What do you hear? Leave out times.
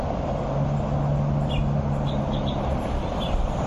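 Steady rushing rumble of an MTR R-train, a Hyundai Rotem electric multiple unit, running at speed along the line, mixed with passing road traffic.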